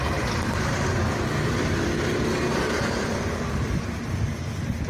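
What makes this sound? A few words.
traffic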